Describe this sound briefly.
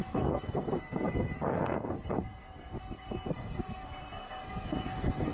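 Electric trams and street noise: a steady whine of several high tones over an uneven rumble with scattered knocks.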